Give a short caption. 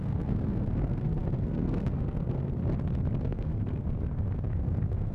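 Loud, steady wind rushing over the microphone of a moving vehicle, with road and engine noise underneath.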